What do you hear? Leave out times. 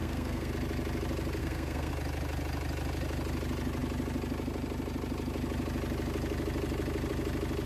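Iveco Eurocargo truck engine idling steadily, heard up close in the open engine bay under the tilted cab.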